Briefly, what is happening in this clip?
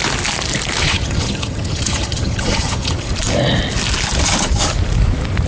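Small wood fire crackling in a compact camp stove under a mess tin: faint, scattered snaps and pops over a soft hiss.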